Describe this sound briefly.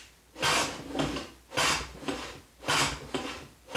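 Stanley No. 5 hand plane pushed along a shooting board.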